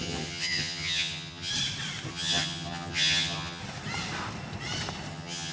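Monkeys calling: a run of short, high-pitched calls, about two a second, some gliding in pitch.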